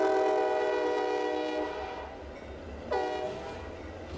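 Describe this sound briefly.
Locomotive air horn sounding the grade-crossing signal: two long blasts, a short one.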